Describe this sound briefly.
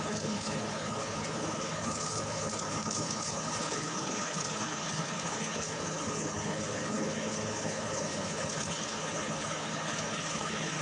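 Kubota compact tractor's diesel engine running steadily under load, driving a rear-mounted PTO rotary mower as it cuts through overgrown grass and brush.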